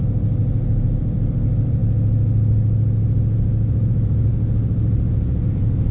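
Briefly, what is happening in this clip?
Scania S520 truck's 16-litre V8 diesel engine running steadily while the fully laden truck is driven, a low drone heard from inside the cab.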